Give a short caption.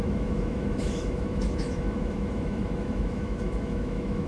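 Boeing 737 heard from inside the passenger cabin while taxiing: a steady low rumble with a constant engine whine.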